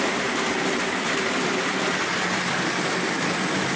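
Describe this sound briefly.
Model railway trains running on the layout's track: a steady, even rolling noise of many wagon wheels on the rails together with the electric locomotive motor.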